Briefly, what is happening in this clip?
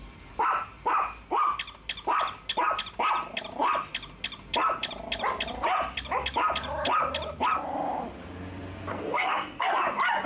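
Small dogs, a Chihuahua and a Yorkshire terrier, barking in rapid runs of sharp yaps.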